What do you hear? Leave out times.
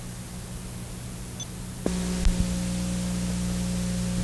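Steady electrical mains hum with faint hiss on the audio track of a VHS recording, with no programme sound.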